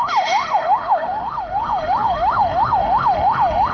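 Police car sirens in a fast yelp, several overlapping, each sweeping quickly up and down in pitch about three times a second.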